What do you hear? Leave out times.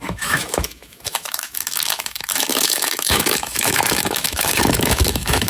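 Trading card pack wrapper being torn open and crinkled.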